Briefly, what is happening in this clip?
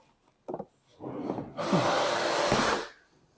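Roll of sheet lead being unrolled and slid across a workbench.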